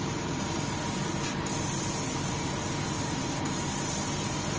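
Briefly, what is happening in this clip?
100 W CO2 laser cutting machine at work cutting felt: a steady high hiss over a machine hum, the hiss cutting out for a moment several times.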